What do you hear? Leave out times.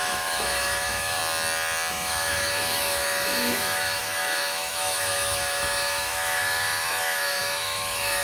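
Wahl cordless pet clippers running with a steady electric buzz as the blade is drawn through a Persian cat's body coat, shaving it short.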